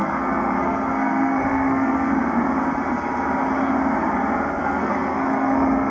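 Boat engine running steadily with a constant low hum, under a haze of wind and water noise.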